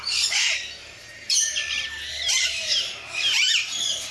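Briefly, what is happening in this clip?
Caged parakeets and parrots calling: a steady run of short, high squawks and chirps, one after another, some rising or falling in pitch.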